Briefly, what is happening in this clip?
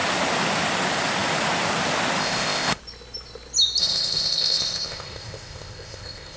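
Siberian blue robin singing.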